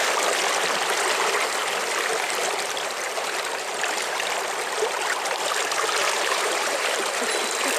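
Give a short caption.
Shallow, fast-flowing river running over a stony bed: a steady rush of water.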